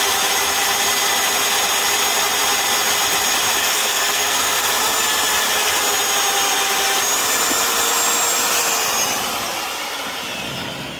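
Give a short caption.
Rotabroach Element 30 850 W magnetic drill's motor running steadily under load, with a steady whine, as its oil-lubricated annular cutter bores through a steel guide rail.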